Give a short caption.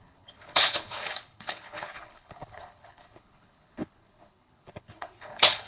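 Sheets of paper or card being handled.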